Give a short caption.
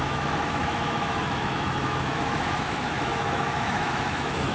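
Shantui crawler bulldozer's diesel engine running steadily under load while pushing soil, its pitch rising and falling now and then.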